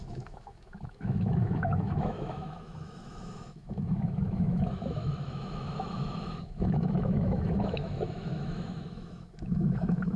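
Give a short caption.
Diver breathing underwater through the regulator of a Brownie's Third Lung hookah system: a hiss on each inhale alternating with a rumble of exhaled bubbles, about four breaths.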